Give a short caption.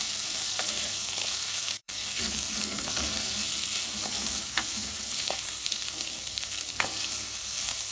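Steak strips and green bell pepper sizzling in bacon fat in a pot while a wooden spoon stirs them, with scrapes and light knocks of the spoon against the pot.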